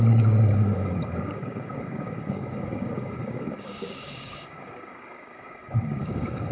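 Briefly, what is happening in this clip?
Scuba diver breathing through a regulator underwater.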